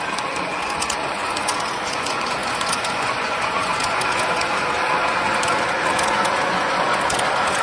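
Model train passenger cars rolling along the track close by: a steady running noise from the wheels on the rails, with scattered light clicks, growing slightly louder.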